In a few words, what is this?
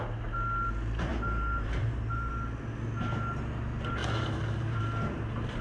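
reversing alarm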